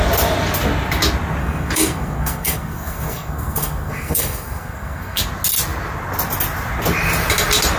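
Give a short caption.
Scattered, irregular clicks and knocks of hand work on metal parts and tools, a few sharp ones standing out, over a low steady hum.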